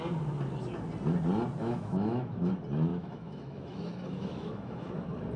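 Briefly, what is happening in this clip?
Several banger race cars' engines running and being blipped, their pitch rising and falling as they crawl round the track.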